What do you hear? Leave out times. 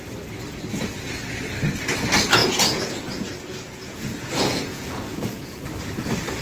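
Fully loaded BOXN open goods wagons rolling past at close range: a steady rumble and clatter of steel wheels over the rail joints.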